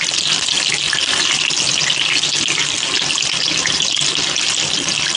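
Gram-flour-battered keema pakoras deep-frying in hot oil in a kadai: a steady crackling sizzle.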